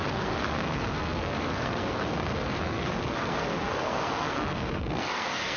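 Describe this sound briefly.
Freefall wind blasting the camera microphone during a skydive, loud and steady.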